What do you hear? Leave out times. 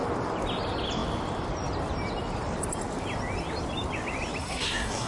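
Outdoor ambience.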